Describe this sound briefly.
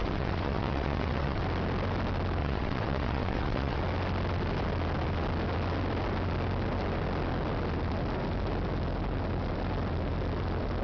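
RC Laser 200 model airplane's engine heard from a camera on board, running hard under heavy wind rush on the microphone.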